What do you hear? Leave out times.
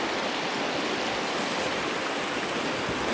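Shallow rocky creek running under a footbridge: a steady, even rush of water over stones.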